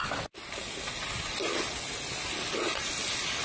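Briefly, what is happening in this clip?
Yellow noodles sizzling as they stir-fry in a large pan, tossed and stirred.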